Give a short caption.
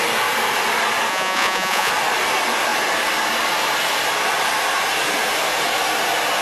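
Hand-held hair dryer blowing steadily while hair is blow-dried and styled.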